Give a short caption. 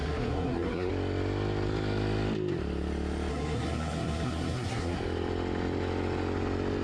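Pit bike engine running hard while being ridden, its pitch rising and falling over and over with the throttle.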